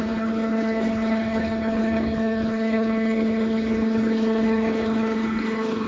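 Hydraulic power unit of a scrap metal baler running: the electric motor and oil pump give a steady whining hum.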